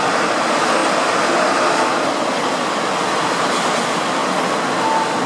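Steady rushing background noise with a faint steady hum running under it.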